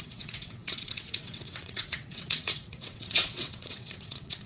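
Foil wrapper of a Pokémon card booster pack crinkling and crackling irregularly as it is torn open and handled, with a few louder crackles.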